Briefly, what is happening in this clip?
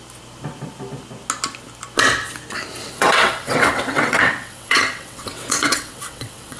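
Irregular clicks, knocks and scrapes of a Mugen CF-48 wheel center cap being pressed and worked by hand into an alloy wheel's center bore, the cap's edge knocking against the wheel.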